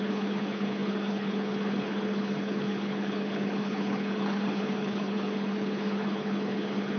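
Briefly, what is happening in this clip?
Steady electrical hum with a constant hiss beneath it, unchanging throughout.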